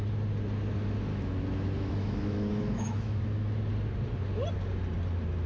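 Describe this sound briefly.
Turbocharged SR20DET inline-four of a 1995 Nissan Sentra B13, heard inside the stripped cabin, running under load as the car is driven.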